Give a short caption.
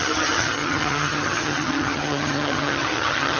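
HO scale model trains running on the layout track, with a steady electric motor hum and the rattle of wheels on the rails. It grows gradually louder as the trains come closer.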